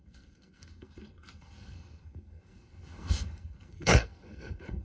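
A cat hissing and spitting at another cat: a hiss about three seconds in and a sharp spit just after four, the loudest sound. Faint rustling of bags and clothes comes before it.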